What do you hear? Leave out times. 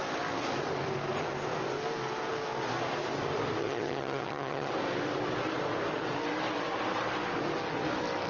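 A pack of UMP dirt modified race cars running their V8 engines hard at racing speed, several engines sounding at once in a steady loud drone whose pitches waver up and down.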